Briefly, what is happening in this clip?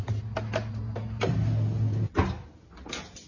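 Hard plastic clicks, snaps and knocks: a detergent tub's flip lid is opened, and dishwasher pods are set into the dishwasher's plastic detergent compartment.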